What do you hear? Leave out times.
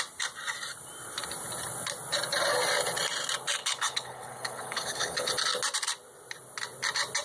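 Old gasket material being scraped and rubbed off the thermostat housing seat of a John Deere 2155 engine, in irregular bursts of scratching with many sharp clicks, so the new thermostat and gasket will seal.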